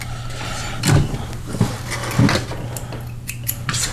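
Scissors snipping thread tails off a freshly sewn seam, a few short sharp snips along with fabric handling. A steady low hum runs underneath.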